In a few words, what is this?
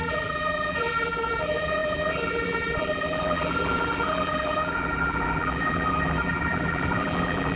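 emergency siren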